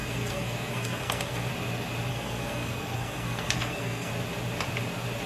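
Steady low hum of kitchen machinery, with a few faint light clicks of a spoon against a stainless steel bowl.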